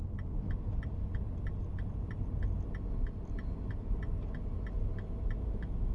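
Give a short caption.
A car driving along a winding road: a steady low rumble of engine, tyres and air.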